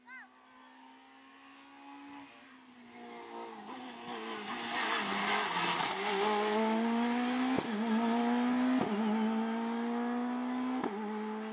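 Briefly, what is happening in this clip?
Rally car engines at full throttle on a tarmac stage. First a car approaches and accelerates hard, climbing through the gears with quick upshifts.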